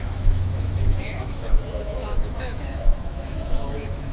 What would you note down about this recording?
A Friday night walk around downtown Roanoke, Virginia. Binaural, Sony PCM-M10, MM BSM-8